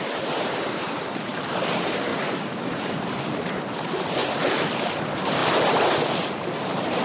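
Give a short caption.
Sea rushing along the hull of a sailing ship under way before the wind, with wind blowing across the deck.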